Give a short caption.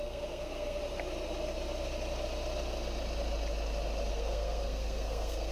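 Seat Leon 2.0 TDI common-rail diesel car driving slowly up and pulling in to a stop. Its engine gets steadily louder as it approaches.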